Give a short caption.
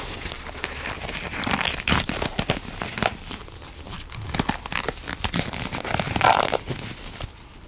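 White rubber gloves crinkling, rubbing and stretching as one is pulled onto the hand close to the microphone.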